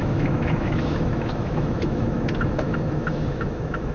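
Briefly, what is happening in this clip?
Car engine and road noise heard inside the cabin.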